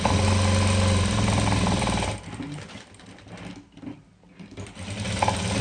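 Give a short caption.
Sewing machine stitching up the side seams of a small lined purse made of upholstery fabric.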